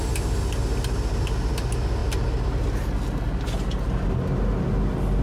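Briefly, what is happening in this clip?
Semi-truck diesel engine running at a steady low idle.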